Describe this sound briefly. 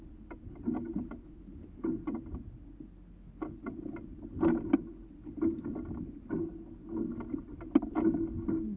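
Water lapping and slapping irregularly against the hull of a small polyethylene boat.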